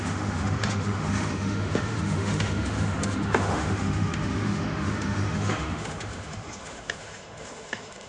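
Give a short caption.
Slotted wooden spatula stirring a thick, creamy curry sauce in a pan: wet stirring with irregular soft scrapes and taps against the pan.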